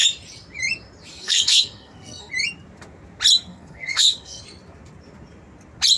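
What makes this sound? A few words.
myna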